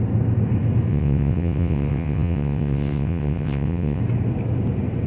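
Steady low rumble of a car's engine and tyres, heard from inside the cabin while driving, with a faint tick or two about three and a half seconds in.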